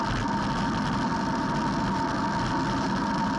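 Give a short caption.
Wind rushing over the microphone of a camera on a road bike descending at speed: a loud, constant rumble with a steady whining tone running through it.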